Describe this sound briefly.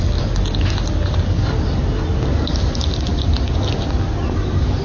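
Kitten chewing and biting small boiled fish close to the microphone: scattered small wet clicks and crunches, over a steady low background hum.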